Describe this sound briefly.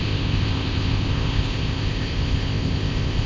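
Light helicopter's engine and rotor heard from inside the cockpit in level flight: a steady low drone with a hiss of wind above it.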